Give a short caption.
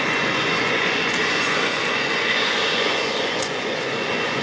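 Business jet's turbofan engines running as the jet taxis past: a steady rush of jet noise with a thin, high whine held on top.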